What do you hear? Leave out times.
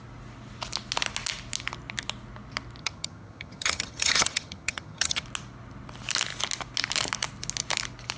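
Clear plastic candy wrapper of a marshmallow crinkling and tearing as fingers handle it and pull it open, in clusters of sharp crackles.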